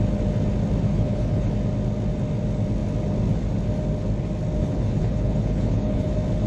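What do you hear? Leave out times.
Steady drone of a truck's engine and tyre noise heard from inside the cab while cruising at an even speed, with a faint steady whine above it.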